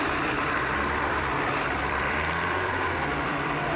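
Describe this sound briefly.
Engines of off-road 4x4 trucks running, their pitch stepping up and down again and again as they are revved.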